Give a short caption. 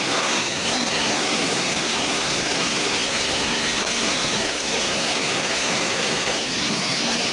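Steady rushing of a small stream and waterfall.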